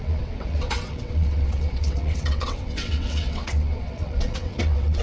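Metal ladle and tongs clinking and scraping against a stainless steel mixing bowl as a Thai seafood salad is tossed: irregular clinks, one leaving a brief metallic ring about two and a half seconds in, over a steady low rumble.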